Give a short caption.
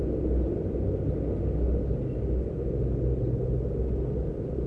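Steady low rumble throughout.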